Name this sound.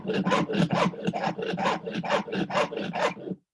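hand tool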